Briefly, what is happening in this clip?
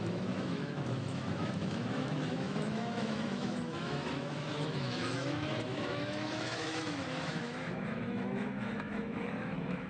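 A pack of banger racing cars racing together, several engines revving up and down at once with their pitches overlapping and gliding as they accelerate and lift through the bends.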